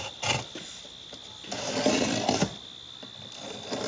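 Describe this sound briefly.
Cardboard box and packaging being opened and handled: scattered sharp clicks and knocks.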